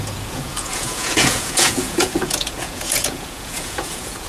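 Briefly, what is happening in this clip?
Scattered metallic clicks, knocks and scrapes as a tool-post vice on a mini lathe is handled, adjusted and tightened with a key.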